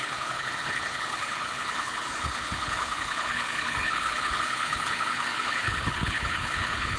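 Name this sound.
ATV engine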